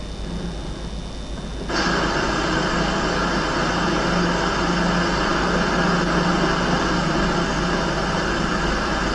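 A low steady hum, joined abruptly about one and a half seconds in by a loud, even whirring machine noise that then holds steady.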